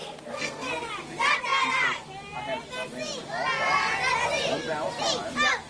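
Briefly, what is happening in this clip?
Many children's high voices calling and shouting over one another, with sideline crowd noise.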